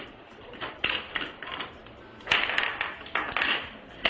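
Steel bolts and acrylic plates being handled on a tabletop: a string of light clicks and clatters, with a busier patch of rattling about two and a half seconds in.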